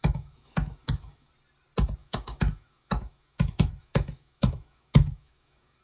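Typing on a computer keyboard: a run of separate keystrokes at an uneven pace, broken by a couple of short pauses.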